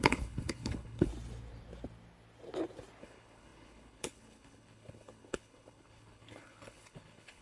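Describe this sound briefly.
Handling noise as a camera is set up.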